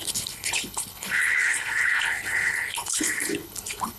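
Fish feeding at the surface of a biofloc tank: scattered small splashes, pops and clicks as they take feed pellets. From about a second in, a repeated high call sounds four times in a row for about two seconds.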